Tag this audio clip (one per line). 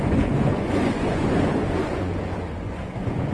Rocks
Wall
Adriatic
Waves
Ocean
Beach
Splash
Sea